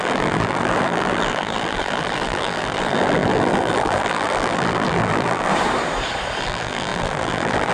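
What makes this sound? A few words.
sea waves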